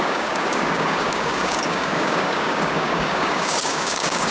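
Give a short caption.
Steady rush of a flooded river, with dry brush, twigs and leaves crackling as a person pushes through riverside vegetation.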